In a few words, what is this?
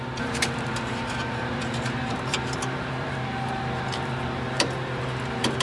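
grille clips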